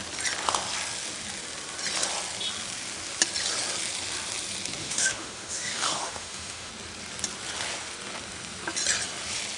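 Metal spatula stirring and scraping arum lobe stems and small prawns frying in oil in a metal wok, with steady sizzling and repeated scrapes against the pan.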